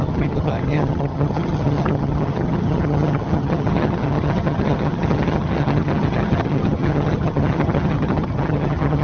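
Steady wind buffeting the microphone over the low rumble of a vehicle driving on a gravel road, heard from the open back of a pickup truck.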